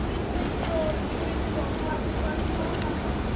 Poznan, Golecin district, at Rusalka lake - water outlet
recording at a concrete structure - a housing for a large water outlet. water from the lake drains at that place. the gush of water was recorded at the back of the structure thus it sounds as if it was low pass filtered. it creates nice, full drone that spreads around the area. also voices of nearby strollers, runners, bikes, playing kids, trains and myriads of birds.